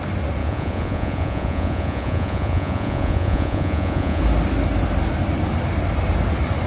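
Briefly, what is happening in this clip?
Buses and coaches running close by in street traffic: a steady low engine rumble.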